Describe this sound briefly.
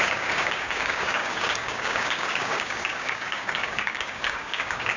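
Audience of schoolchildren and staff applauding steadily: many hands clapping at once, at an even level throughout.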